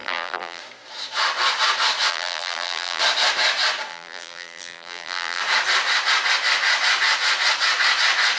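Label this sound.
sandpaper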